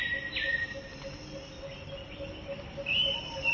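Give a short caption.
Scrub bulbul calling: three bouts of quick, downward-slurred whistled notes, over a steady high insect drone.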